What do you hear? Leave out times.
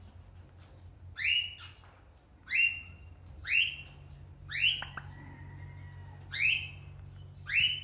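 Pet parrots calling.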